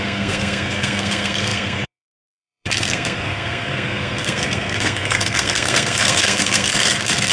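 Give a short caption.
Small plastic zip bags of diamond-painting drills being handled, the plastic crinkling and the tiny resin drills rattling inside.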